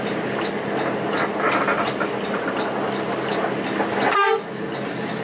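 Steady engine and road noise inside a moving coach bus on a Mercedes-Benz 1526 chassis, with a light regular ticking and a few short tones about a second in. About four seconds in comes one sharp, loud click with a quick falling chirp, followed by a brief hiss.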